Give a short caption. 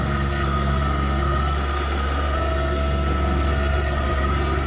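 John Deere 2025R compact tractor's three-cylinder diesel engine running steadily while driving a front-mounted 54-inch two-stage snow thrower through light snow, with a steady high-pitched whine over the engine.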